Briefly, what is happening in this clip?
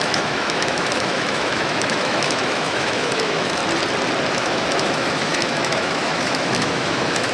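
Model freight train of refrigerator cars rolling along the layout track: a steady rolling noise of small wheels on rail with faint clicking, mixed with the background noise of a crowded hall.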